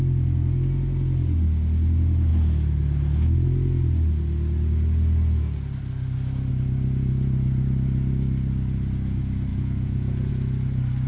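Chevy Cobalt SS's supercharged four-cylinder engine running, rising and falling in pitch a couple of times under light throttle, then settling to a steady idle about five and a half seconds in.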